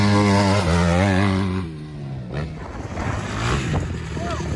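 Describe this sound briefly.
Dirt bike engine revving up and down over and over as it is ridden round a motocross track.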